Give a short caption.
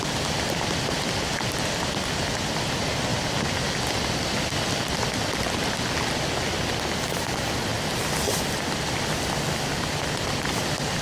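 Steady rain falling on wet pavement, with individual drops ticking sharply close by, from the trailing rain of Hurricane Sandy as the storm moves away.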